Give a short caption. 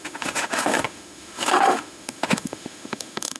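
A small cardboard box being opened by hand: card tearing and flaps scraping and rustling in irregular bursts, with a few sharp clicks and knocks.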